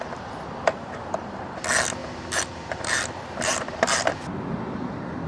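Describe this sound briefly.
Metal mounting hardware being worked on the Cybertruck's roof: a few sharp clicks.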